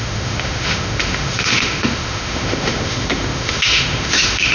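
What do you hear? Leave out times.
Plastic fashion dolls handled and posed by hand.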